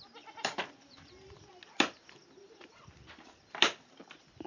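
A hand blade chopping firewood branches: four sharp, irregularly spaced strikes into the wood.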